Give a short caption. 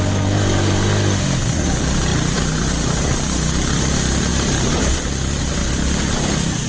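Motorcycle engine pulling along a rough dirt track.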